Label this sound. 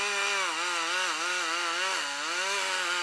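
chainsaw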